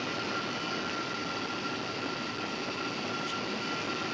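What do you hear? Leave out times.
Jet airliner's turbofan engine and airflow heard inside the cabin during the approach to land: a steady rushing noise with a constant high-pitched whine.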